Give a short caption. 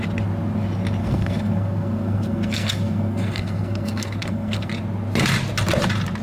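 Die-cast toy ambulances handled in the hands and against a wooden box: scattered clicks and clacks of small metal and plastic parts.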